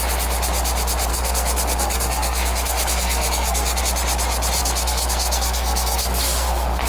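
Colored pencil scratching on paper in rapid, even shading strokes, several a second, as a sphere is filled in with scumbling.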